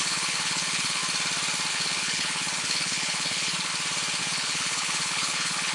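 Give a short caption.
Weima WM 900 tiller's 7 hp engine running steadily.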